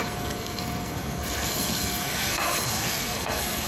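Boiled potatoes sizzling in hot spiced oil in an aluminium karahi, stirred with a spatula, with three short knocks against the pan, the loudest about two and a half seconds in. The sizzle grows fuller about one and a half seconds in.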